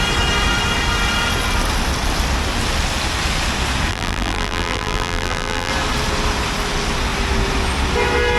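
City street traffic running, with car horns sounding three times: near the start, around the middle, and a louder one near the end.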